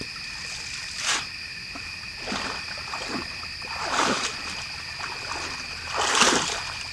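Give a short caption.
Night insects trill steadily in high, even tones throughout.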